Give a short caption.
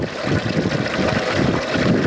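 Hot frying oil at about 350°F bubbling and popping with a dense, steady crackle as a whole turkey is lowered into the pot: the water and moisture in the turkey boiling off in the oil.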